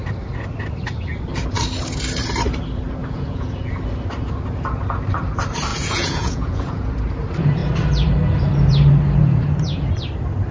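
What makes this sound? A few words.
marker on foam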